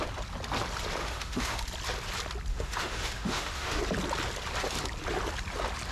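A hooked hiramasa (yellowtail amberjack) thrashing in a landing net at the side of a kayak, splashing water in irregular bursts, over a low rumble of wind on the microphone.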